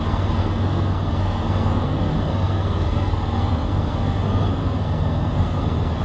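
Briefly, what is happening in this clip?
Single-engine light airplane's engine and propeller droning steadily in flight, heard inside the cockpit as a loud, even, low hum.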